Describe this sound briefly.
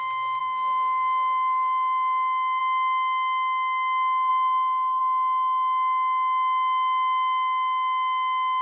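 Federal Signal 612 six-horn rotating tornado siren sounding a steady single-tone alert in a test, insanely high-pitched with no rise or fall in pitch.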